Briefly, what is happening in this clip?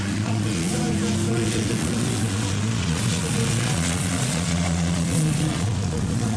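Engines of racing vehicles running loud on a dirt track, their pitch rising and falling as they rev.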